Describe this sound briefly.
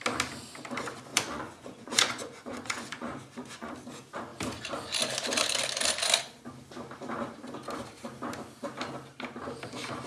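Small clicks, taps and rattles of hands fastening a steamed wooden rib to the stringers of a wooden boat frame.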